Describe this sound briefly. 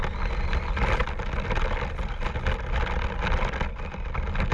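RC car driving, heard from a GoPro riding on it: steady motor and drivetrain noise mixed with constant rattling and knocks as it runs over rough ground.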